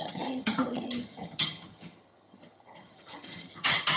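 Wooden plantation shutters being closed: a sharp click about one and a half seconds in and a louder clack near the end as the louvred panels shut. Soft whimpering vocal sounds come in the first second.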